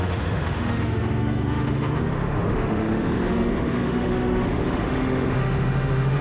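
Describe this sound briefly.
Ski-Doo Grand Touring snowmobile engine running under way, its pitch rising and falling with the throttle.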